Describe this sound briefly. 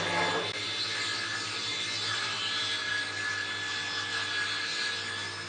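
Sliding panel saw ripping a rough timber board fed along the rip fence.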